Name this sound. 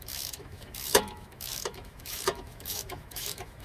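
ratchet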